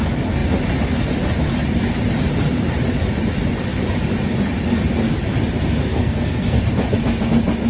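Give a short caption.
Passenger train running along the track: a steady rumble with wheel clatter over the rail joints.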